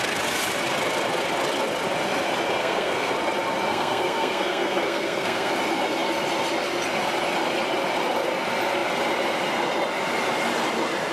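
Passenger train coaches rolling past close by: a steady, loud running noise of wheels on the rails, with faint steady high tones over it.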